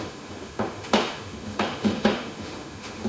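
A screw being turned by hand into a plastic drywall anchor: a run of short, irregular clicks, about two a second, as the screwdriver grips and turns.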